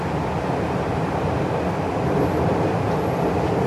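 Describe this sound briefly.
Running noise inside a Tokyo Metro 7000 series electric motor car at speed: a steady rumble of wheels on rail, with scattered sharp clacks as the wheels cross rail joints.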